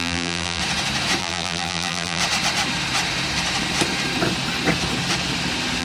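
SparkX i7 3D printer printing: a steady low hum with a fast, even run of pulses as the print head moves, then a few sharp ticks about three and a half and four and a half seconds in.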